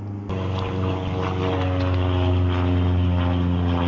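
A steady engine hum at a constant low pitch, a motor running evenly without revving. It starts about half a second in.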